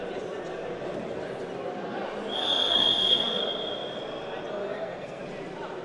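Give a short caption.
Indistinct chatter of people in a large sports hall.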